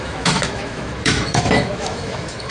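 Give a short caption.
Heavy butcher's knife chopping goat meat on a wooden log block: about a dozen sharp, irregular strikes of the blade through the meat into the wood.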